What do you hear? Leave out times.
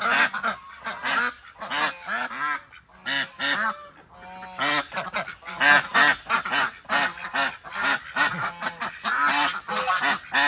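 A flock of domestic ducks quacking almost without pause, many loud, overlapping calls.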